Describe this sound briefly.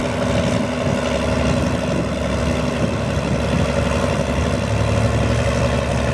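Case Comfort King tractor engine running steadily under load as the tractor drags a weight-transfer pulling sled, its note holding fairly even throughout.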